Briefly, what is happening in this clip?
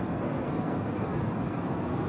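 Distant diesel freight locomotives and city traffic heard from high above.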